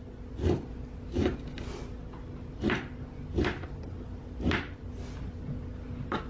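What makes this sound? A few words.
knife chopping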